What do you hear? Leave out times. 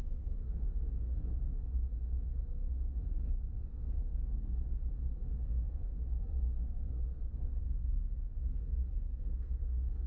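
Steady low road rumble of a moving car, heard from inside the cabin while driving on a paved road.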